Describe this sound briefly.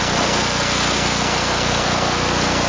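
Gas pressure washer engine running steadily while a 40-degree fan tip blasts high-pressure water onto wooden fence boards with a loud hiss.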